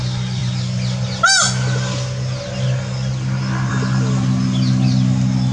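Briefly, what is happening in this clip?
Small birds chirping and twittering over a steady low hum.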